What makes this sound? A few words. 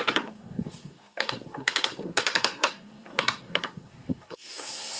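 angle grinder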